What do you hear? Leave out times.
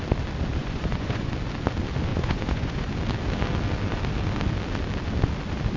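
Steady hiss with scattered single clicks and crackles and no other sound: the empty soundtrack of a silent film transfer.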